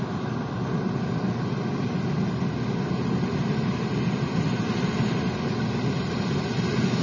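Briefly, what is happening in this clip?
Case IH Axial-Flow 2388 combine running steadily while harvesting corn: engine and threshing machinery together.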